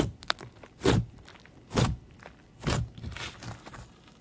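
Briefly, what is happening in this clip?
Hands squeezing and kneading a thick clear slime mixed with clay and glitter, giving a fast irregular run of sharp wet clicks and pops as air pockets in the slime burst.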